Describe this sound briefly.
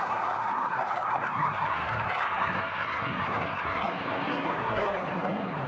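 A BAE Hawk T1 jet flying past.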